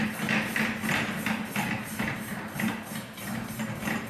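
Diamond core bit being spun by a gloved hand onto the core drill's threaded spindle: a faint, rhythmic rubbing and ticking, about three strokes a second, thinning out towards the end.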